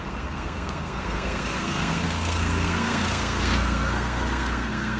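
A motor vehicle passing on the street, a low rumble that swells to its loudest about halfway through and then eases off.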